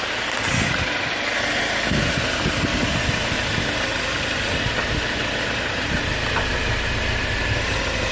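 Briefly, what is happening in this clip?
2022 Jeep Wrangler Willys running at low speed as it crawls over a rock slab.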